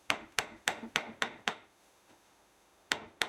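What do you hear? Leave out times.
Wooden mallet striking the handle of a carving gouge as it cuts out the bowl of a wooden ladle.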